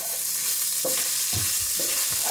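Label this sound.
frying pan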